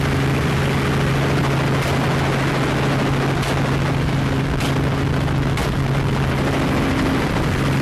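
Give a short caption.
Helicopter engine and rotor drone.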